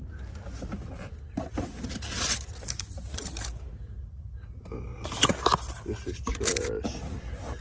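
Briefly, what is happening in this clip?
Handling noise in a pickup's cab.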